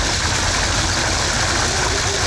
Mannheim, Deutschland - Brunnen beim ehem. Andechser
Stadt, Brunnen, Wasser, Urban
Baden-Württemberg, Deutschland, 4 June 2022